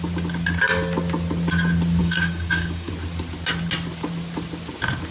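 A screwdriver tip clicking and scraping lightly against the aluminium body of a 200-4R transmission front pump while prying at a small spring: about six scattered metallic ticks over a steady low hum.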